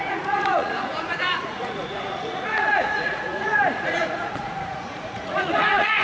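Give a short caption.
Players and onlookers shouting and calling out during football play, with several voices overlapping.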